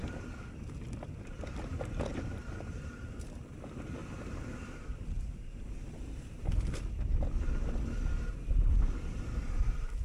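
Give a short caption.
Mountain bike rolling down a dirt trail: tyres rumbling over dirt and rocks, the bike rattling over bumps, and wind on the microphone.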